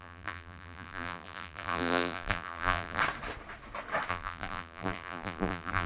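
Packing tape being picked at and pulled off a mailed package, with rustling and many small clicks and crackles of handling, and a longer tearing rustle about two seconds in.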